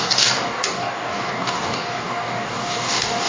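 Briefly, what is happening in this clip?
Parchment paper crinkling and rustling under a rolling pin as gingerbread dough is rolled out on it, in irregular crackly bursts.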